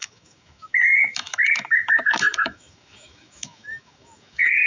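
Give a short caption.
Tinamou (nambu) calling.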